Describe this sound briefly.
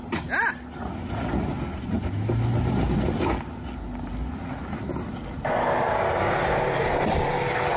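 Jeep Grand Cherokee Trailhawk crawling up rock ledges: the engine runs at low revs under load while the tyres grind over rock.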